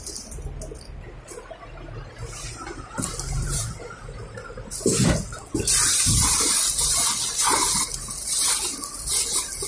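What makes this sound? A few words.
plastic bag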